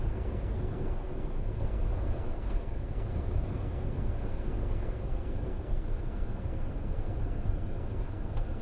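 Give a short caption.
Scania R410 truck's diesel engine running steadily at road speed, with tyre and road noise.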